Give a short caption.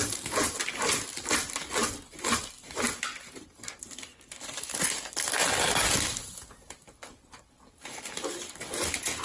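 African grey parrot scratching and pecking through seed husks and food scraps on a newspaper-lined cage floor: paper crinkling and rustling with scattered scrapes and pecks.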